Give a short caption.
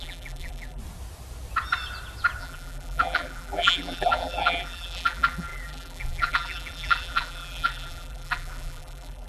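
Wild turkey hen cutting: runs of short, sharp, irregular clucks, excited and nearly continuous.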